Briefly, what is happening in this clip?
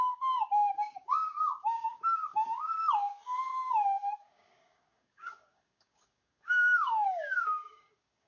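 A small toy whistle blown in short repeated notes, held notes and pitch slides, a rough wandering tune in three phrases with pauses between them, the last ending on a falling slide.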